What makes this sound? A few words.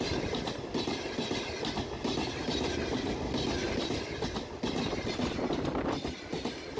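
passenger train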